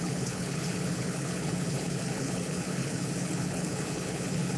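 Onion fritters deep-frying in hot oil in a cast-iron skillet, a steady sizzle, over a steady low hum.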